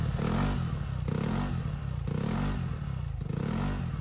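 Yamaha X-Max 125 scooter's single-cylinder four-stroke engine, breathing through a Yasuni aftermarket exhaust, revved in short throttle blips about once a second, each rev rising and falling back.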